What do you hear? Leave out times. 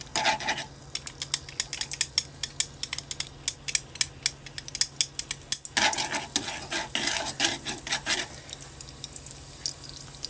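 Chopped onion sizzling as it hits hot oil in a nonstick wok.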